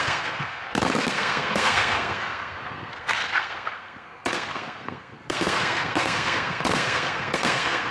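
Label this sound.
fireworks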